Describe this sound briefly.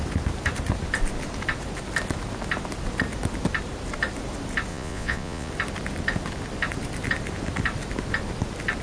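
Chinese dwarf hamster nibbling a lettuce leaf: soft, irregular small clicks and crunches.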